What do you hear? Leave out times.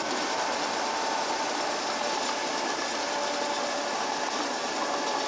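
A 1.6-inch-scale EMD F7 riding locomotive, powered by a 16 hp Briggs & Stratton V-twin engine, runs along the track with its control car. The result is steady running and wheel-on-rail noise, with faint whining tones that slowly rise and fall in pitch.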